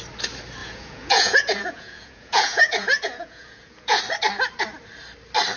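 A woman coughing and retching into a plastic bag in four loud fits, about a second and a half apart.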